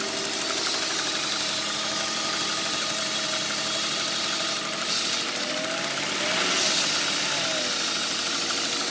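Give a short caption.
BMW M52B28 2.8-litre straight-six idling with a ticking noise; the uploader traced the ticking, with lost power and harder starting, to a failing camshaft position sensor.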